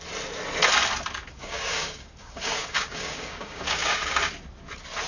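A hand brush sweeps shattered glass across a countertop into a plastic dustpan. There are about six strokes, roughly one a second, and the glass bits scrape and clink.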